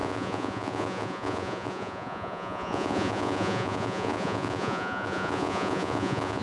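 Fireworks display: many aerial shells bursting with rapid, dense crackling and popping, easing off briefly about two and a half seconds in before picking up again.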